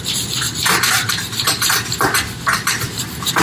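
Damp paper towel scrubbing and wiping across a laminate tabletop in short, irregular strokes, clearing off wet gesso; the strongest stroke comes a little past three seconds in.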